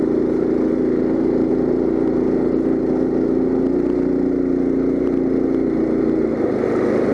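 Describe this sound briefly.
Coleman CT200U mini bike's small single-cylinder four-stroke engine running steadily under load through its CVT.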